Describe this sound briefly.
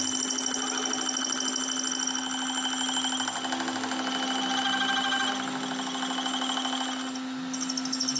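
Metal lathe running and turning a large metal disc, the cutting tool scraping the spinning metal with a steady hum and a fast, even rattle.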